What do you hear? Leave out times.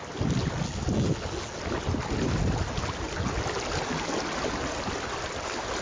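Fast-flowing river water rushing steadily.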